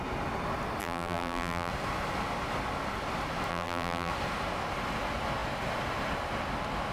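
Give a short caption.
Steady drone of a passenger ferry's engines and funnel ventilation fans, a dense noise with a faint hum of a few steady tones, heard on the open deck with wind rumbling on the microphone.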